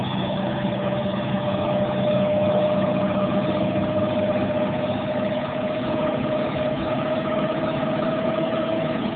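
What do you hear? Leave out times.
Steady mechanical hum of a running motor, with a faint tone that slowly rises in pitch.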